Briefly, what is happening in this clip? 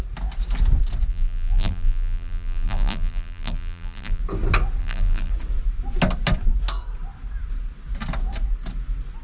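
Wrench and metal hardware clinking and tapping irregularly while a battery terminal bolt is being fastened, over a steady low rumble.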